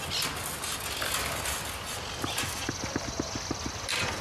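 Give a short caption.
Footsteps of two people pushing through dry undergrowth and leaf litter, with brush rustling and twigs crackling underfoot.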